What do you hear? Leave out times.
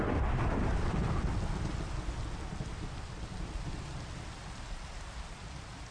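Steady rain falling, heard as a soft even hiss.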